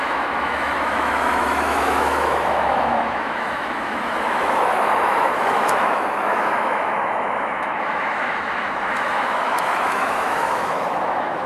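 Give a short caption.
Boeing 767-300ER's twin turbofan engines at low taxi power as the airliner taxis: a steady rushing hum that swells and eases slowly.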